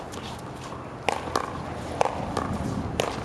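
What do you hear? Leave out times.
Paddleball rally.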